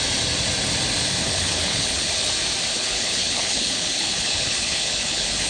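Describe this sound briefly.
Ex-British Army 0-6-0 saddle tank steam locomotive standing with steam up, hissing loudly and steadily.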